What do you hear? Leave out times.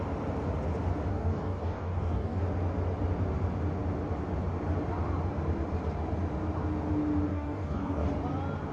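Interior noise of an MTR M-Train car running between stations: a steady low rumble of wheels on the rails and running gear.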